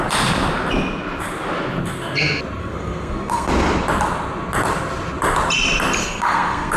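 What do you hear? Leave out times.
Table tennis rally: the plastic ball clicking sharply off the rubber-faced bats and the tabletop in a quick back-and-forth, many hits in a row.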